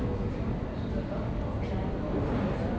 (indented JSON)
{
  "title": "Rheinpark Bilk, Düsseldorf, Deutschland - Düsseldorf, Rheinturm, visitor platform",
  "date": "2012-11-22 14:40:00",
  "description": "At the indoor visitor platform. The sounds of visitors steps walking and talking by the glass window view and taking photographs and the sounds of workers who prepare the technique for an evening party event plus the permanent sound of a ventilation.\nsoundmap nrw - social ambiences, sonic states and topographic field recordings",
  "latitude": "51.22",
  "longitude": "6.76",
  "altitude": "41",
  "timezone": "Europe/Berlin"
}